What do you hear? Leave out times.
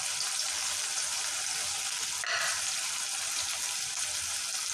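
Capsicum and potato pieces sizzling steadily in oil in an aluminium pot while being stirred, with four sharp knocks of the stirring spoon against the pot.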